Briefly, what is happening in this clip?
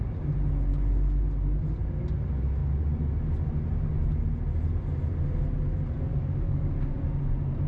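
Doosan DL250 wheel loader's diesel engine running steadily while plowing snow, heard from inside the cab, with a fainter whine that glides up and down in pitch several times.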